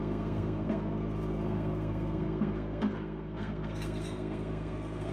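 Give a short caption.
Angle grinder with a cutoff wheel running, its high whine dipping again and again as it bites into barbed wire and fencing wound around a flail mower's rotor.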